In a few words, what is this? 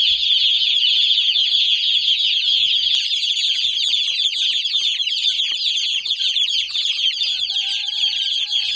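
rooster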